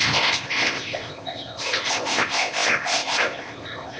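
A run of short rasping rub strokes: a cluster, a pause about a second in, then about three strokes a second.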